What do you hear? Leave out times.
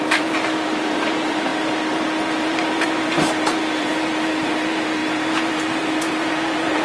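A steady mechanical hum holding one constant low tone over a background hiss, with a few faint clicks.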